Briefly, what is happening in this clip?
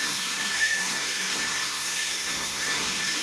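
Stick vacuum cleaner running steadily: a loud, even rushing with a thin high whine on top.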